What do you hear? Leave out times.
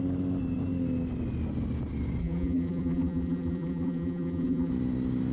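Triumph Street Triple's inline three-cylinder engine running through a Leo Vince GP aftermarket exhaust under way at a steady cruise.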